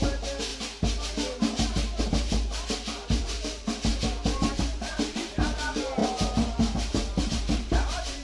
maloya au marche couvert de saint pierre
joueurs de maloya sur le marche de saint pierre de la reunion